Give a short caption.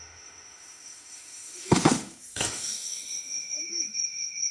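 Crickets chirping steadily, a high pulsing trill.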